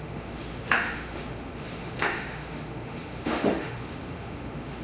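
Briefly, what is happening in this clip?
A kitchen knife slicing through a nori-wrapped sushi roll and knocking on a wooden cutting board.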